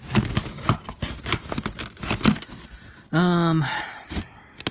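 Plastic CD jewel cases clicking and clacking against each other as they are handled and slid in and out of a packed shelf, the sharpest clacks about a second and two and a half seconds in. A short vocal sound a little after three seconds.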